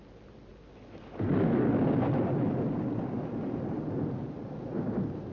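Thunder: a sudden clap about one and a half seconds in, rumbling on and slowly fading over several seconds, after a faint steady hiss.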